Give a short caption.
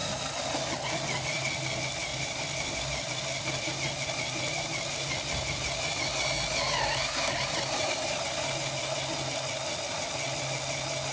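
Small LEGO electric motor driving a LEGO Technic four-speed gearbox, a steady whir of plastic gears.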